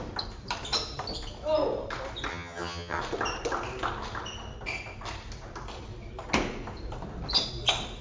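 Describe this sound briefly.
Table tennis ball clicking back and forth off the bats and the table during rallies. The sharp ticks come in quick runs, with short pauses between points.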